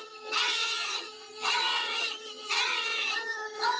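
A group of young children singing together in unison, in short held phrases that repeat about once a second.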